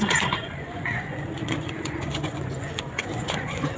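Pigeon cooing in low, soft calls, with scattered clicks and taps of hands working soil around a plastic plant pot.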